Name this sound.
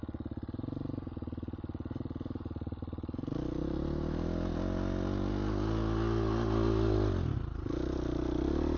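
dirt bike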